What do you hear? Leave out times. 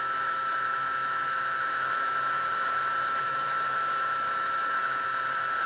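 Electric motor and propeller of an FPV aircraft, heard through its onboard camera, running at a steady cruising speed: an unchanging high whine with a hiss of air over it.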